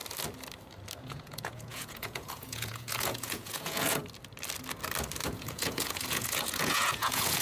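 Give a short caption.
Clear packing tape being ripped and crinkled as it is laid in layers on a car door panel.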